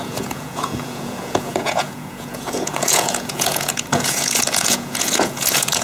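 Handling of a cardboard phone box and a phone sealed in a clear plastic bag: soft cardboard scuffs as the lid opens, then crinkling plastic that gets denser in the second half, with one sharp click partway through.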